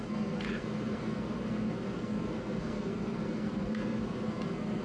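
Steady hum of a running motor, with a few light clicks of a spoon against a metal pot as sauce is scooped out.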